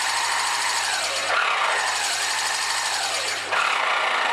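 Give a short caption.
Bench drill press running with an adjustable circle cutter boring into a block of wood: a loud, steady cutting noise.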